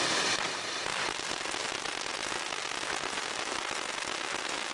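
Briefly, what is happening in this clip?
Helios Merlin 25 mm fountain battery burning.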